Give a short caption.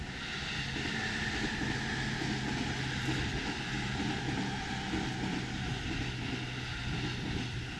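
Motor vehicles running close by in street traffic: a steady engine hum throughout.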